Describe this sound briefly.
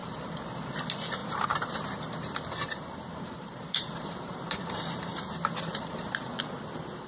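Light, scattered clicks and taps of plastic drone parts (arm, motor and propeller) being handled and turned over in the hands, with a faint steady low hum underneath.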